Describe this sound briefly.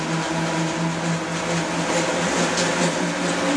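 An EU07-family electric locomotive hauling a passenger train approaches and passes.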